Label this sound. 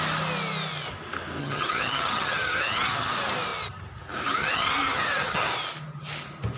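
electric drill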